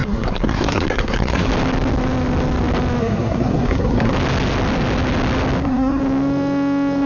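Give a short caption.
Reptile 500 quadcopter's motors and propellers humming at a steady pitch, heard from the camera on board.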